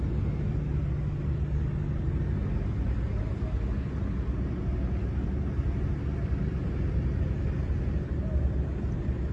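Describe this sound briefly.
Diesel engine of a Bull HD76 backhoe loader running as the machine drives, a steady engine note over dense low noise.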